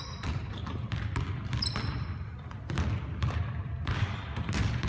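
Basketball bouncing on a hardwood gym floor as a player dribbles, the bounces coming at uneven spacing. Short high sneaker squeaks on the floor come near the start and again about two seconds in.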